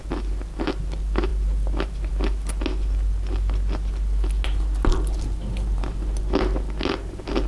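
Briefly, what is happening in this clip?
Close-miked biting and crunching of a lump of white Turkestan edible clay. Irregular sharp cracks as pieces snap off, between stretches of softer chewing.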